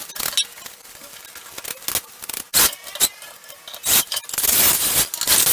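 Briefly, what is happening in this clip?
Cordless drill running in many short bursts with pauses between, boring holes into wooden square timber and driving screws into the wood.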